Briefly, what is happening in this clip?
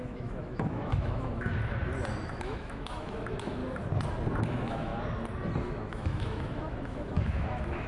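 Table tennis ball clicking back and forth between paddles and table in rallies, each hit a sharp tick, over continuous background chatter in a large hall.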